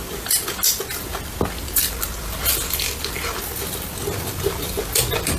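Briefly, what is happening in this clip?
Close-up eating sounds: crunching bites into a crispy fried vegetable pancake and chewing it, irregular crackly crunches with quieter chewing between.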